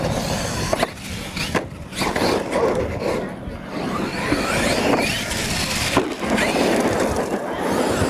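A radio-controlled monster truck driving on gravel: its tyres crunch and skid through the loose stones, and the motor's whine rises and falls as the throttle is worked.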